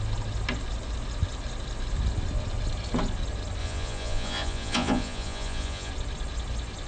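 Pioneer PD-4050 CD player running with a faint low whir from the spinning disc. Three sharp clicks of its front-panel buttons come about half a second in, midway, and a little past halfway; the last is a louder double click.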